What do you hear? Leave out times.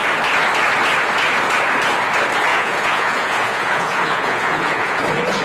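Audience applause.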